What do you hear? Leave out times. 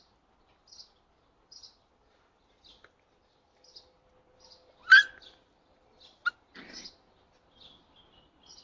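Puppies yipping and barking as they play-fight, with short sharp calls scattered through.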